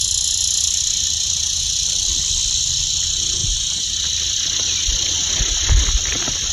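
A steady high-pitched insect chorus drones without a break, over a faint low rumble. A few dull thumps come about five and a half seconds in.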